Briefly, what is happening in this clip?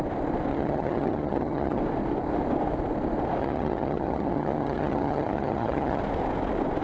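Enduro motorcycle engine running steadily under way, with wind noise over the onboard microphone.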